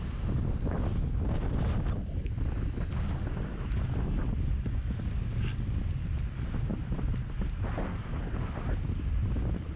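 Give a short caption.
Wind buffeting an action camera's microphone on a moving bicycle, over a steady low road and tyre rumble with frequent knocks from bumps in the pavement.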